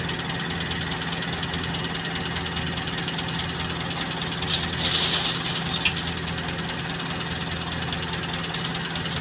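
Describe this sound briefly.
New Holland 5640 tractor's diesel engine running steadily at low revs as the tractor creeps up the loading ramps onto a flatbed lorry.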